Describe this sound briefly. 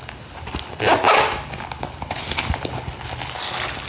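Zipper on a vinyl cosmetic pouch being pulled in several short, separate strokes. It ends with a sharp plastic click as a plastic capsule is pulled open.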